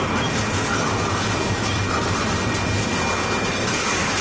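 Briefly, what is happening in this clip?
Freight train of loaded flatcars rolling past close by: a steady heavy rumble of steel wheels on the rails, with scattered clicks and clacks. A thin, steady high tone runs through it.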